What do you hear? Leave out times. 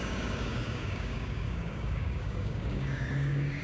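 V8 engine of a 1957 Chevrolet sedan rumbling as the car drives slowly past.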